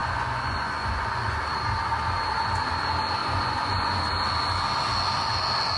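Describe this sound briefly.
HO scale model trains running past on a layout's double track, a freight and a passenger train led by two F40PH locomotives.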